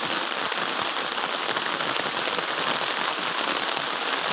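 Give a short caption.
Steady rain falling, a dense even hiss with a fine crackle of drops.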